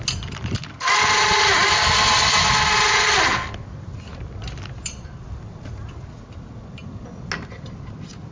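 Electric winch on a crane running for about two and a half seconds, a loud steady motor-and-gear sound that starts and stops abruptly.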